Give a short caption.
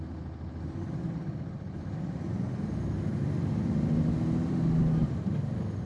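A 1999 NovaBus RTS city bus's Cummins ISC diesel engine, heard from inside the bus as it runs along.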